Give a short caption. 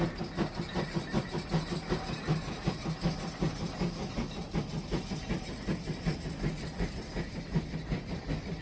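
The exhaust of a 150 HP J.I. Case steam traction engine chuffing in a rapid, even beat as it works under heavy load, pulling four steam engines uphill.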